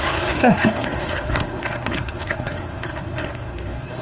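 Acrylic paint flung off a canvas spinning on a turntable, a scattered patter of small ticks. A short vocal exclamation a little before a second in is the loudest sound.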